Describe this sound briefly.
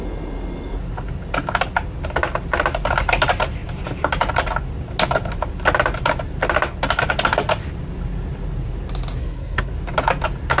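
Typing on a computer keyboard with round, typewriter-style keycaps.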